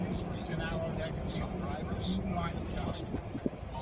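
Steady low hum of a car's engine and road rumble, heard from inside the cabin as it drives up a mountain road.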